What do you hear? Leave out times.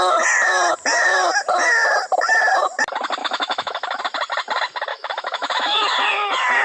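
White-breasted waterhen calling.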